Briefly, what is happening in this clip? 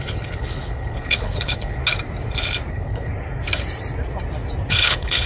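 Handling sounds of a fishing rod being put together section by section: scattered rubs, scrapes and light clicks.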